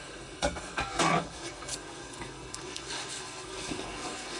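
Workshop handling sounds of a circular saw motor and plywood being moved on a bench: a light knock, then a sharper clatter a little over a second in, followed by faint rubbing and shuffling.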